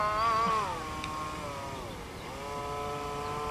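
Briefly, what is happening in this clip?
Electric motor and propeller of an H-King Nino EPP radio-controlled aerobatic plane whining, its pitch rising and falling as the throttle changes.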